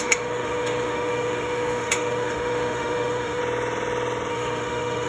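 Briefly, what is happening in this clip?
A steady mechanical hum with several fixed pitches, over which come a few light metal clicks as an adjustable wrench turns the nut on a concrete expansion anchor bolt.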